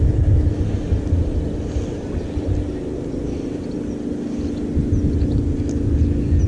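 A distant engine droning steadily under a gusty low rumble.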